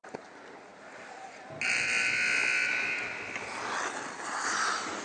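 Hockey arena's period-end horn sounding one long, steady blast, starting suddenly about two seconds in and fading after about a second and a half: the signal that the second period is over.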